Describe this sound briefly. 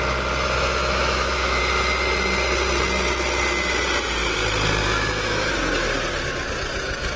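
Tractor engine running steadily while pulling rotary spiked weeders through the soil between potato rows.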